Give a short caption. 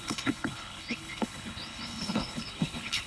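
Hammer knocking a small wooden stake into the soil.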